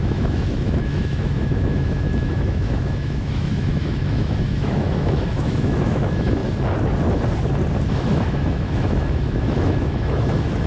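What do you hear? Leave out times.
Wind buffeting the microphone over a small fishing boat's engine running steadily, with a thin steady whine above the low engine drone and the sea washing around the hull.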